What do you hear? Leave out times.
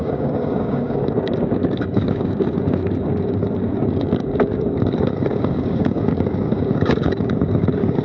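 Mountain bike ridden downhill, heard from a camera on the bike or rider: steady wind rush and tyre noise.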